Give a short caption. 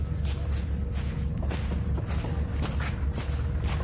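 Footsteps of a person walking between orchard rows, with frequent irregular crackles over a steady low rumble.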